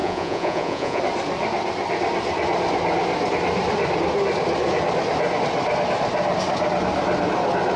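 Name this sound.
model train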